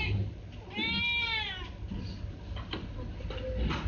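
A domestic cat meowing: the end of one meow, then about a second in a long meow that rises and falls in pitch. A couple of faint clicks follow later.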